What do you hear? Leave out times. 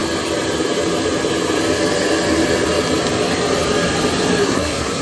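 Water rushing steadily through an air-over-media iron filter tank during backwash, the flow pushing the filter media up.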